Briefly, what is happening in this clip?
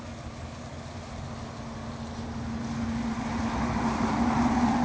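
A motor vehicle driving past.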